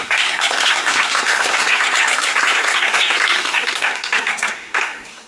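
Audience applause: many people clapping together, dying away about five seconds in to a few last scattered claps.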